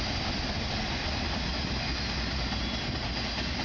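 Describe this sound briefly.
Union Pacific freight cars loaded with containers rolling past: a steady rumble of steel wheels on rail.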